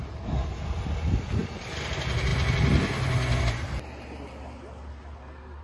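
A motor vehicle running close by: a heavy low rumble with road noise that gets louder in the middle and cuts off sharply about four seconds in, leaving a quieter outdoor background.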